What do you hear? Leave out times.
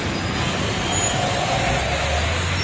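Road traffic noise from slow, jammed traffic: vehicle engines running.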